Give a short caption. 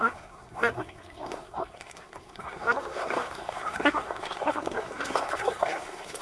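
A group of ducks quacking: rapid runs of short, repeated quacks with brief lulls between them.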